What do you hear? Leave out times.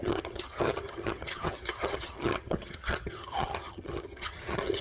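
Close-up crunching of a frosty slab of frozen ice as it is bitten and chewed: a dense, continuous run of rapid crackling crunches.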